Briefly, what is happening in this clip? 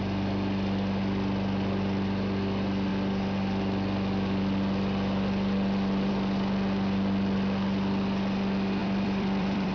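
1995 John Deere 14SE walk-behind mower engine running loud and steady at a constant pitch while it is pushed over the lawn cutting grass.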